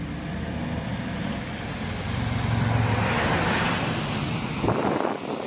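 A road vehicle drives past close by. Its engine and tyre noise swell to a peak about three and a half seconds in, then fade.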